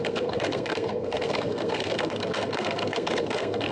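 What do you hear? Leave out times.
Typing on a Nubwo NK-30 rubber-dome (membrane) keyboard: a fast, continuous run of key clicks.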